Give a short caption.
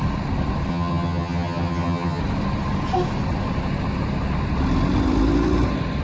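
Mack LE garbage truck's diesel engine running and revving as the truck pulls up and works its front leaf-loading attachment, with rising whines from the revving and hydraulics.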